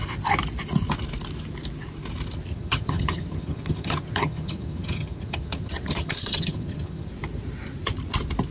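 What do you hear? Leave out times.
A snap-off utility knife blade cutting and shaving a bar of Caress charcoal and rosehip oil soap, giving quiet, irregular runs of sharp crackles and scrapes as chips break off the bar.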